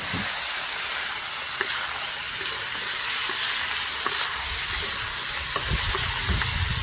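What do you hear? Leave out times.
Chicken, shallots and green onions sizzling in a hot hammered wok while a wooden spatula stirs them: a steady frying hiss with a few light clicks of the spatula against the pan.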